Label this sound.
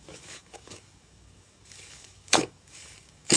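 slime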